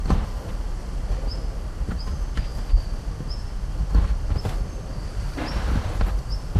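Light taps and knocks of cane flute bodies and a pencil on a wooden workbench as hole positions are marked on the cane in pencil. Several faint, short high chirps recur through it.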